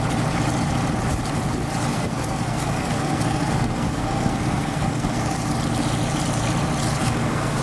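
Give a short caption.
An engine running steadily at a constant speed, a low drone that does not change.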